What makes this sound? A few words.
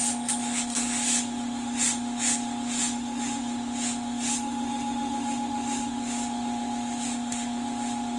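digging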